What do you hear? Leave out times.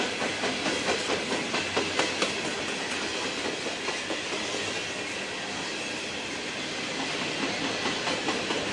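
An empty coal train passing.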